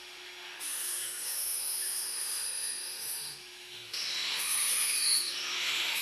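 Handheld angle grinder grinding the steel teeth of a worn drag, cleaning off dirt and rust to bare metal before welding. A steady motor whine runs under a harsh grinding rasp, which gets louder about three and a half seconds in.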